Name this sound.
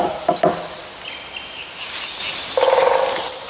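birds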